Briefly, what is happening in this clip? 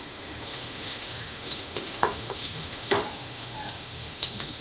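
Chopped garlic, cumin and mustard seeds sizzling in hot oil in a kadai, a steady high hiss. A wooden spatula stirs and scrapes against the pan, with a few sharp clicks and pops along the way.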